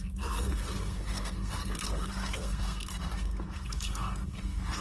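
A person biting into and chewing a foil-wrapped burrito close to the microphone, with scattered sharp crinkles and clicks, over a steady low hum.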